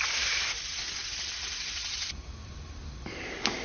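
Hand wet-sanding painted sheet metal with 2000-grit paper on a sanding block: a steady soft hissing rub that stops a little past halfway, followed by a faint click.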